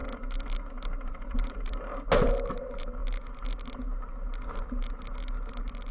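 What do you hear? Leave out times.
Rumble and rattle of a mountain bike ridden over rough grass, heard through a bike-mounted action camera: steady tyre and wind noise with frequent knocks and clicks from the bike over bumps, a few of them sharper and louder.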